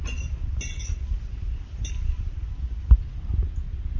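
Light clinks of plates, glassware and cutlery on a set dinner table, with one sharper knock about three seconds in, over a low rumble.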